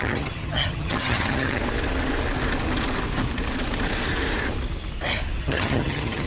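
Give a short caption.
Mountain bike ridden downhill on a dirt trail: wind rushing over the camera's microphone and knobby tyres rolling on dirt, with several sharp knocks and rattles from bumps.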